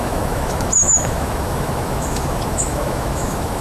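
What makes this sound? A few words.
long-tailed tit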